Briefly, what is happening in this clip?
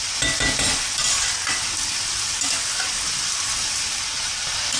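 Chopped bottle gourd sizzling in a frying pan over a high flame while being stirred, the spatula scraping and tapping against the pan with many short clicks.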